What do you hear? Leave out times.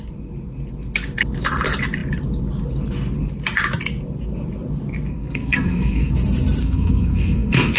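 Kitchen handling sounds: scattered clinks, taps and knocks of food and utensils being set into an enamel tray and on a wooden board.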